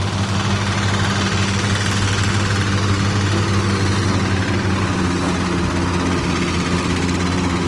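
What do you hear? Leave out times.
Engine of a motorised rice thresher running steadily while threshing, a constant low hum as the machine strips the grain from the rice stalks.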